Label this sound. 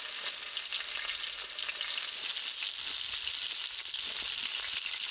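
frying food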